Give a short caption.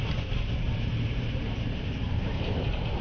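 Hong Kong MTR train heard from inside the carriage while running at speed: a steady low rumble of wheels on track.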